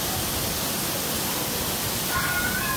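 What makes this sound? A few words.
waterfall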